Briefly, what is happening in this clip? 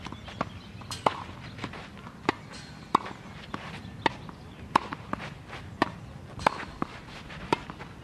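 Tennis balls struck back and forth in a rally on a clay court. Sharp racket-on-ball hits come in a steady rhythm.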